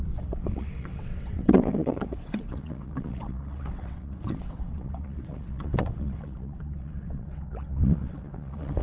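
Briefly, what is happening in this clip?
Gear being handled on a plastic fishing kayak at anchor: scattered knocks and clicks over a steady low hum.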